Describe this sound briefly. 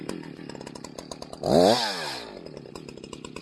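Echo CS-620PW two-stroke chainsaw idling just after starting, with one quick blip of the throttle.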